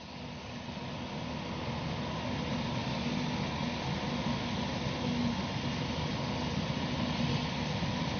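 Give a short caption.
Self-propelled forage harvester chopping corn with a tractor and trailer running alongside: a steady, heavy run of diesel engines under load.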